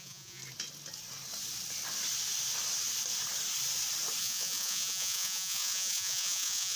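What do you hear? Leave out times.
Masala paste sizzling in mustard oil in a metal kadhai, with a few sharp clicks of a metal spatula against the pan.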